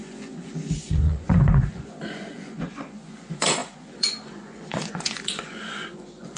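Kitchen handling noises: a dull thump about one and a half seconds in, then a few sharp clicks and clinks of a metal spoon against a dish as mashed potatoes are scooped.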